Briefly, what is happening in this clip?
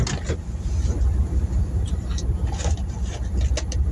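Steady low rumble of a vehicle idling, heard from inside its cab, with a few scattered sharp clicks.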